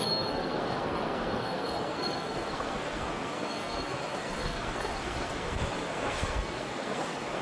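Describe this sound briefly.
Shallow mountain stream running low over rock slabs and boulders: a steady rush of water.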